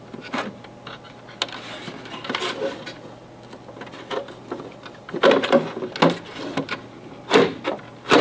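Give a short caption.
Plastic scraping, rubbing and clicking as the Verizon CR200A gateway's internal frame is slid back into its outer cover, with the light guides catching along the way.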